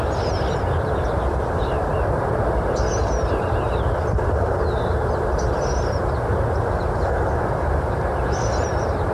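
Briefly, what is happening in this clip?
Outdoor ambience.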